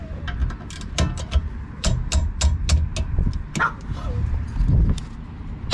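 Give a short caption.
Hand ratchet with a 12 mm socket clicking in quick runs as it turns a rear brake caliper bolt, with knocks of tools against the brake parts.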